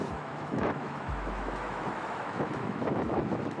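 Traffic noise from an interstate overhead, heard from beneath the bridge deck as a steady wash of sound. A deep low hum sets in about a second in, and wind buffets the microphone.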